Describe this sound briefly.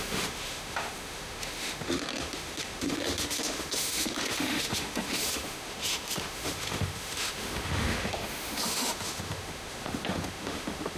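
Cleaning cloth wiping and rubbing over the car's plastic dashboard and console, a rough scratchy rustle broken by small clicks and knocks of handling.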